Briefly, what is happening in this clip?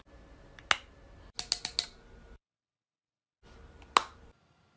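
Sharp plastic clicks and snaps from cosmetic containers and caps being opened and handled.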